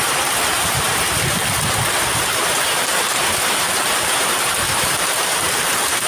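Steady rain pouring down: an even hiss of drops falling on the ground and other surfaces.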